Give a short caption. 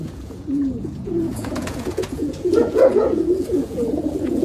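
Racing pigeons cooing in their loft: low, wavering coos from several birds overlapping.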